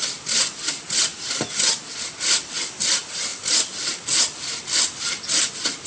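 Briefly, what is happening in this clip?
Hand saw cutting into a wooden pole.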